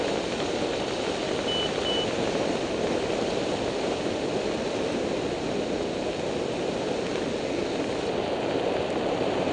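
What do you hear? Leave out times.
Steady wind rushing over a helmet camera's microphone while descending under an open parachute canopy.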